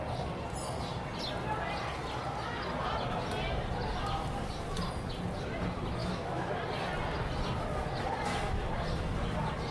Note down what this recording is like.
Small village, The sound of the kitchen, birds sound, Zoom H2n MS +XY